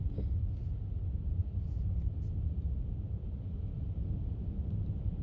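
A car driving, a steady low rumble of engine and road noise.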